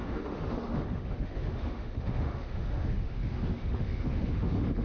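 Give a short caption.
Wind rushing over the camera microphone of a mountain bike riding a leaf-covered dirt trail. Tyre noise runs steadily underneath, with occasional short knocks from the bike over bumps.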